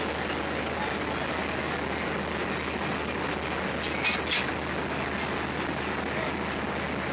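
G-scale model train running on its track: a steady rolling and motor noise with a low hum, broken by a few sharp clicks about three and a half seconds in and again near the end.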